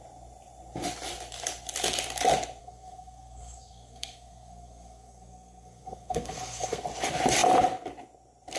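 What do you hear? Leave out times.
Plastic wrapping crinkling and a cardboard box rustling as boxed products are lifted out and set down, in irregular bursts with pauses and a few light knocks.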